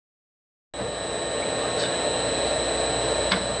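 Electric motor on a Siemens SINAMICS G120X variable frequency drive demo rig running steadily. It makes a fan-like whooshing noise with a thin, steady high whine that is typical of the drive's switching. The sound starts suddenly about a second in, with a couple of faint ticks.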